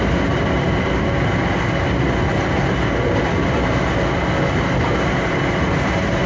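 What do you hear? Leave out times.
Ride inside a MIA Mover automated people-mover car, a rubber-tyred train running along its guideway.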